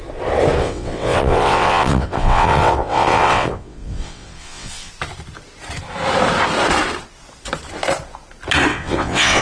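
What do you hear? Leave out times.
Kitchen containers, bottles and pots being moved about in cabinets: a run of irregular knocks, clicks and rustles.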